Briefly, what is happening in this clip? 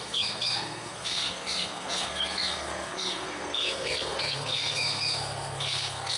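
Many small birds chirping rapidly and without let-up, a dense chorus of quick high calls broken by a few short pauses.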